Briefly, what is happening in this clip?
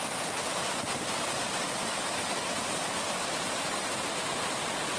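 Water pouring over a reservoir's concrete spillway and rushing down the channel below it, a loud, steady, unbroken rush of noise.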